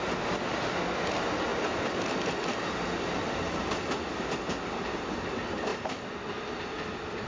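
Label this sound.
passenger train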